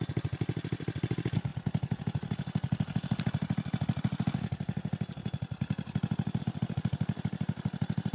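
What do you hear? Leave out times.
Motorcycle engine running as the bike is ridden, heard from the rider's seat.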